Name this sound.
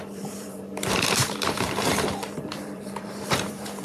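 plastic bag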